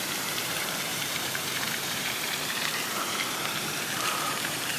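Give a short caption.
Floating pond fountain's spray falling back onto the water: a faint, steady splashing hiss.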